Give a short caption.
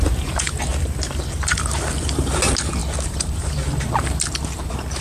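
Close-miked eating: chewing of buffalo meat and rice, with irregular wet smacks and clicks of the mouth, over a steady low hum.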